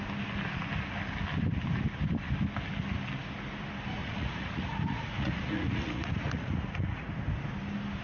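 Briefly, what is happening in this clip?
A hydraulic excavator's diesel engine running steadily while it tears into an old wood-frame house.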